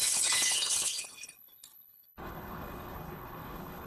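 Glass shattering: a sudden crash with bright, high ringing pieces that die away over about a second and a half. After a moment of silence, a faint steady room hiss begins.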